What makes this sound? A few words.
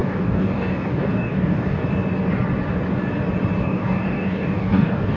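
UV curing machine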